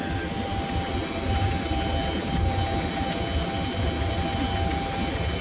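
Mini metal lathe running with its chuck spinning and no cut being taken: a steady motor and drive whine over a low hum.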